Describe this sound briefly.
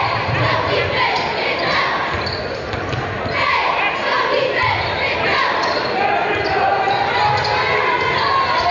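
Basketball being dribbled on a hardwood gym floor during live play, a run of short low thumps, under a steady mix of players' and spectators' voices in a large hall.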